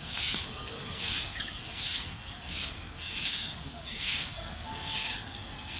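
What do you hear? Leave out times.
An insect calling.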